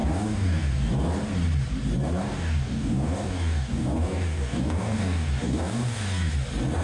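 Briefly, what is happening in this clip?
Freshly fitted Mazda MX-5 four-cylinder race engine running just after its first start, blipped on the throttle over and over.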